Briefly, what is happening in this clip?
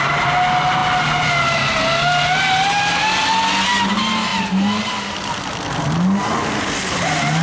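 Toyota HiAce rally van engine revving hard under acceleration, over tyre noise on a wet surface.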